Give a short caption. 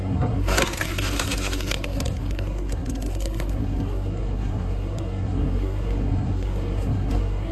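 Tractor engine running steadily, powering a tractor-mounted hydraulic log splitter.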